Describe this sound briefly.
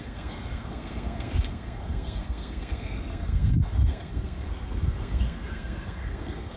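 Small birds chirping in short, sweeping notes.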